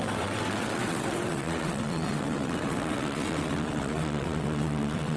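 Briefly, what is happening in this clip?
Heavy diesel log truck running under load on a hill climb.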